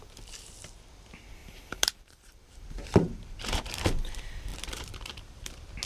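Zip-top plastic bag of carp bait crinkling and rustling as hands handle it, with scattered sharp clicks and crackles, the loudest about three seconds in.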